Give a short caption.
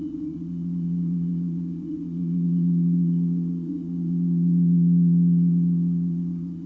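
Frosted quartz crystal singing bowls being rimmed with a mallet, giving sustained pure tones. A higher tone sounds first.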